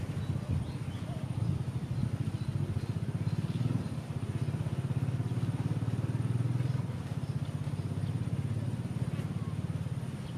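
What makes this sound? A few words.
motor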